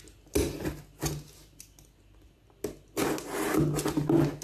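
Utility knife cutting through packing tape and cardboard on a shipping box: two short scrapes, then a longer scraping cut lasting about a second and a half with a sharp knock near the end.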